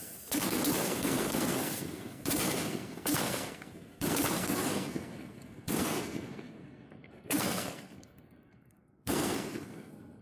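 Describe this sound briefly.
Red Apple 1.4G canister firework shells going off in a rapid, uneven series: about fifteen sharp, loud reports, each trailing off into a decaying tail.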